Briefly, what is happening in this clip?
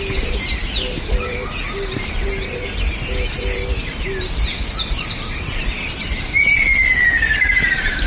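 Small birds chirping and singing in quick high notes.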